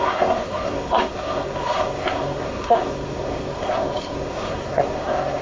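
A few faint, irregularly spaced clicks and taps from burlap deco mesh being gathered by hand and tied with a pipe cleaner, over a steady background hum.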